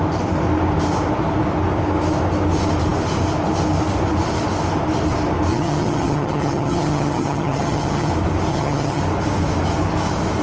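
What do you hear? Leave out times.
Hong Kong MTR M-Train (Metro-Cammell electric multiple unit) running at speed, heard from inside the car: a loud, steady rumble of wheels and running gear with a constant hum.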